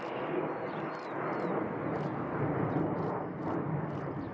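Jet noise from the twin CFM56-7B turbofans of a Boeing P-8A Poseidon passing overhead as it climbs away from a missed approach: a loud, steady rumble that swells slightly midway.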